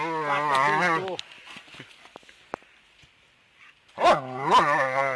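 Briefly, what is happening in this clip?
A dog making long, drawn-out grumbling calls as it works at a log.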